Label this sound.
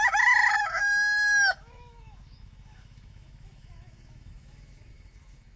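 rooster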